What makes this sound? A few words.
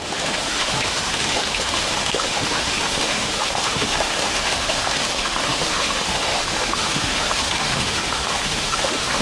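water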